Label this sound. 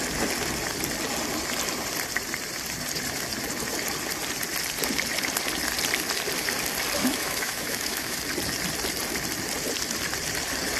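waves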